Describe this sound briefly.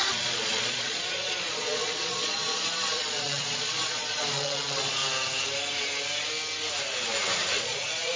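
Electric die grinder with a friction cut-off disc cutting through the thin sheet steel of a filing cabinet, running with a steady high whine and grinding.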